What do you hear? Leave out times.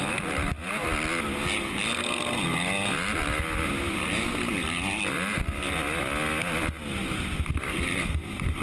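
Motocross dirt bike engine revving hard, its pitch climbing and dropping again and again as the throttle is worked through corners and over jumps, with wind rushing over the helmet-mounted microphone. The sound cuts out sharply for a moment a few times.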